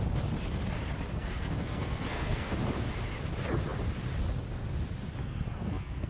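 Strong wind buffeting the microphone in a steady, rumbling roar, with the hiss and splash of water and waves over it.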